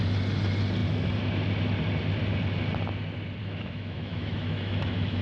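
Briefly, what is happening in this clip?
Gyrocopter's engine and propeller running steadily in flight, heard from inside the cockpit as a loud, even drone with a strong low hum.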